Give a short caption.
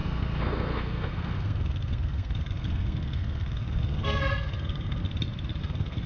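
Motor scooter riding along at speed, its engine hum mixed with heavy wind rush on the microphone.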